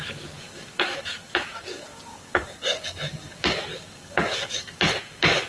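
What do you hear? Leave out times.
Chalk writing on a chalkboard: faint, irregular taps and short scratches as letters are formed.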